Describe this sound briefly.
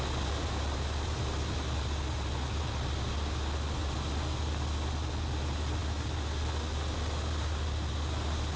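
Cessna 140A's piston engine and propeller running at a steady, unchanging drone, with a strong low hum under a broad rushing noise.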